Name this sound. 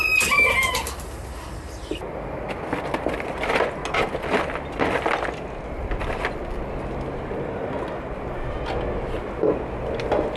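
rooster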